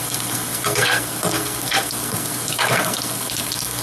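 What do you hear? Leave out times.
Hot oil sizzling in a wok as whole spice seeds fry and sputter in it, with many small crackles and pops: spices being tempered in oil.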